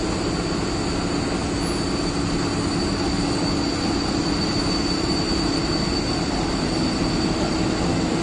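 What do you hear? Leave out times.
EP07 electric locomotive approaching at the head of a passenger train.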